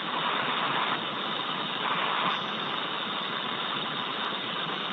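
Steady hiss of an open space-to-ground radio loop between transmissions, even and unbroken, with a muffled, narrow-band sound.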